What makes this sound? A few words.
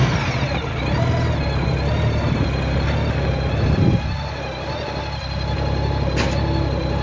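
motorcycle engine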